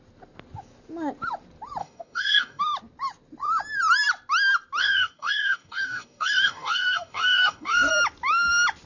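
Three-week-old Goldendoodle puppy whining in short high-pitched cries, each rising and falling in pitch. A few come at first, then from about two seconds in they follow in a steady run of about two a second.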